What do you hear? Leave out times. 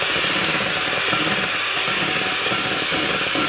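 Emjoi electric hand mixer running steadily, its beaters whipping egg whites in a stainless steel bowl toward stiff peaks for meringue.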